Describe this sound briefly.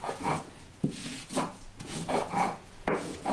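A hand stone rubbed back and forth over a Maya grinding stone (metate), grinding corn into masa.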